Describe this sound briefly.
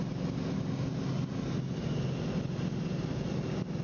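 Cessna 206's six-cylinder piston engine and propeller running steadily at takeoff power through the takeoff and climb-out, heard from inside the cabin.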